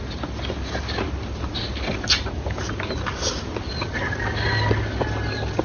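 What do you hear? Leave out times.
Eating sounds at a table.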